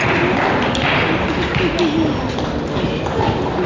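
Table tennis balls being struck and bouncing in a large sports hall: a string of sharp light clicks, about two a second, with faint voices in the hall.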